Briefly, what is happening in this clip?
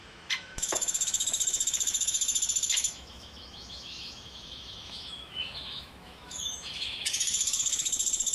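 Woodpecker calling.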